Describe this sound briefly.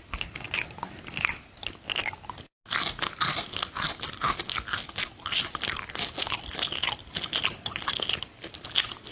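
Close-up eating sounds of McDonald's fast food: a dense, continuous run of crunchy bites and chewing clicks.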